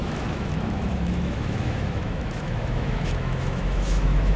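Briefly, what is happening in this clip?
Steady low rumble of a motor vehicle engine running.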